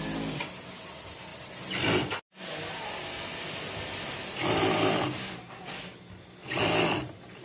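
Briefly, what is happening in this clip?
Industrial sewing machines stitching fabric.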